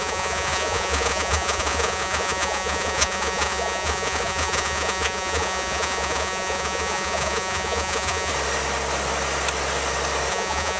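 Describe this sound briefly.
Fire engine's engine running steadily close by.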